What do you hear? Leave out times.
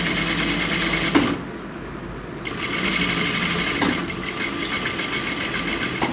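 Sewing machine stitching a pocket flap in place through jacket fabric. It runs in stretches.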